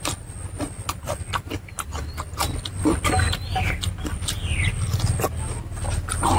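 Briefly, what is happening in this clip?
Close-miked eating by hand: wet mouth clicks, smacking and chewing of rice, pork and raw cucumber.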